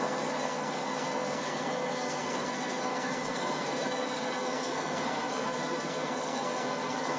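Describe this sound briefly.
CNC machine tool's spindle head running: a steady mechanical hum with several whining tones.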